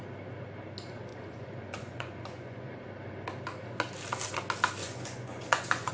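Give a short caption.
Spoon scraping and clicking against a small plastic dessert cup during eating.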